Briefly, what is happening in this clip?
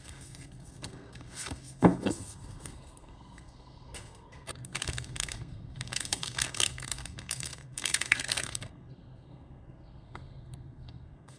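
Paper rustling as books are handled and their pages flipped, in short scattered bursts.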